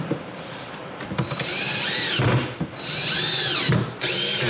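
Cordless drill/driver driving screws through a cabinet door's concealed hinge, after a few light clicks of handling. The motor runs three times in short bursts, and each whine rises and then drops in pitch.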